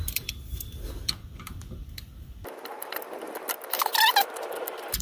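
Light metallic clicks and clinks of an Allen key being handled at a car's brake rotor retaining screw, then one short high squeak near the end.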